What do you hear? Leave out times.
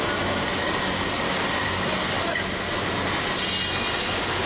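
Screw conveyor running while carrying sand up its tube and pouring it from the discharge spout: a steady, loud mechanical running noise with a low hum underneath and a few small knocks.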